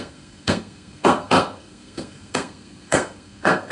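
Hand claps beating out a short rhythm, about nine claps at uneven spacing: a rhythm clapped as a call for listeners to clap back.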